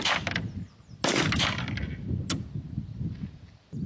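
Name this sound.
pistol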